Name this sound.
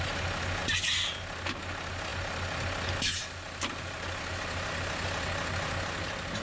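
truck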